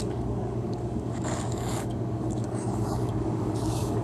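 A steady low mechanical hum, with a few brief scraping rustles, the loudest about one and a half seconds in.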